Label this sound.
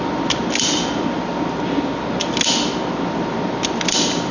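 wire stripper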